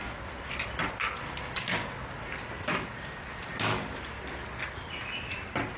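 Footsteps and the taps of a metal forearm crutch on a gritty paved street during a slow walk: irregular sharp clicks, the loudest about three and a half seconds in.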